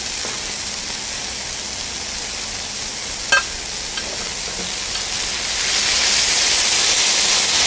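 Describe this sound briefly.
Beef steak searing in a cast-iron pan over hot embers: a steady hissing sizzle of fat and juices.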